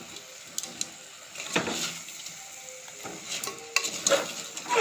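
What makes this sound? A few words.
stirring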